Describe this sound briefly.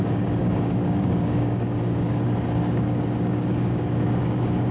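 Audi S8's 5.2-litre V10 heard from inside the cabin, pulling at full throttle at around 240–256 km/h over steady wind and tyre noise.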